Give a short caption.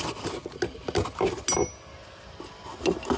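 Metal parts clinking and knocking as they are handled on a bench: a welded intake manifold and the mating carburetor manifold being picked up and set against each other.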